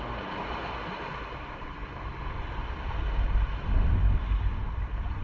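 Steady rush of wind and road noise from a motorcycle on the move, with a low buffeting rumble that grows stronger about halfway through.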